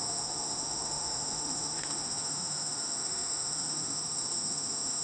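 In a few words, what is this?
insects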